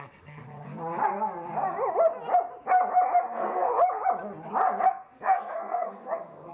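Dog vocalizing in rough play: a run of high whining and yowling calls with short yips mixed in, starting about half a second in and dying away near the end.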